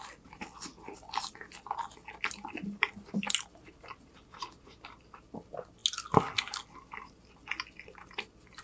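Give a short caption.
Close-miked eating: wet chewing with crisp crunching bites of french fries and a toasted chicken sandwich.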